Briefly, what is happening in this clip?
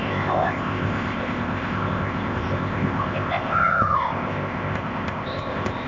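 Voices of players and spectators at a youth soccer game, short shouted calls too distant to make out, over a steady outdoor background noise.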